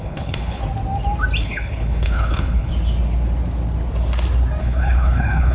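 A peacock's fanned train of feathers rustling in short bursts as it shakes during display, with faint bird chirps in the background.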